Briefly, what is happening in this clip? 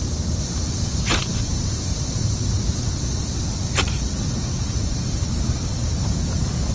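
A steady high-pitched insect chorus.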